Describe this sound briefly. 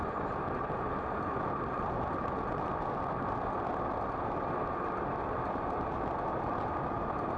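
A motor vehicle on the move: steady engine hum under dense road and wind noise.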